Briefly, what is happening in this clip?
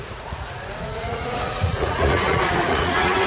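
Radio-controlled model plane with contra-rotating propellers flying past, its motor and propellers making a whine. The whine first falls in pitch.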